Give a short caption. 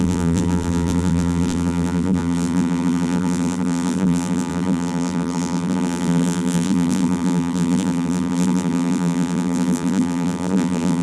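Steady electrical hum from a light aircraft's cockpit equipment, switched on while the engine is stopped. Scattered light clicks and rustles sound over it.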